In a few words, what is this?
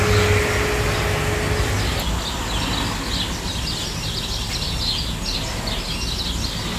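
birds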